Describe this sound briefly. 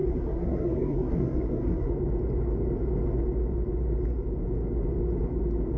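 Steady, loud low rumble of wind buffeting a bike-mounted camera's microphone, mixed with tyre and road noise from a road bike rolling at speed.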